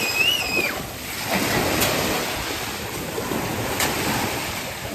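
Small surf washing in on a sandy beach, with splashing as children wade through the shallows and wind on the microphone. A child's high, held squeal lasts about the first second.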